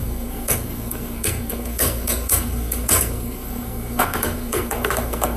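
Laptop keyboard keys being pressed and tapped in irregular clicks, with one sharper click about two and a half seconds in and a quicker run of lighter taps over the last few seconds.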